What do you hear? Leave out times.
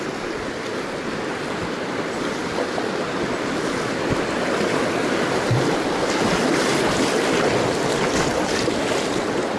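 Choppy river water rushing and slapping around a kayak paddled through waves, with occasional paddle splashes.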